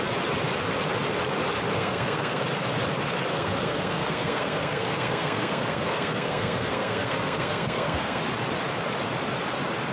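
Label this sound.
river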